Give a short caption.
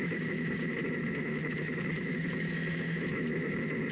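Motorcycle engine running on the move, its note stepping up and down as the rider works the throttle and gears, with a steady high whine alongside and rushing wind noise.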